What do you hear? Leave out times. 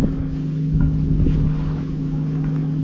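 A steady low engine hum, as of an idling motor, with wind rumbling on the microphone.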